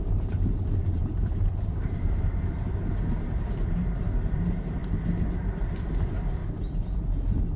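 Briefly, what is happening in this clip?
Wind buffeting a GoPro's microphone on a moving bicycle, a steady low rumble.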